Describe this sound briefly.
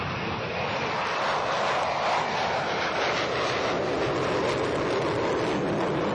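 Tupolev Tu-144 supersonic airliner's jet engines heard close by as it lands: loud, steady jet noise that swells as the aircraft passes low over the runway and eases after touchdown as it rolls away.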